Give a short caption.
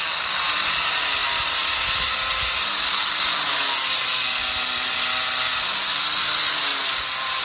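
Handheld angle grinder cutting into a stone slab.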